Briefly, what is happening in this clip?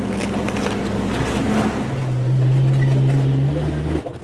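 Jeep Cherokee XJ engine pulling at low revs as it crawls up a rock ledge, the note rising and falling with the throttle.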